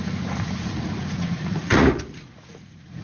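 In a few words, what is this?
trunk lid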